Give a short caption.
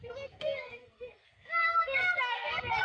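Children's high-pitched voices calling out and shouting while playing.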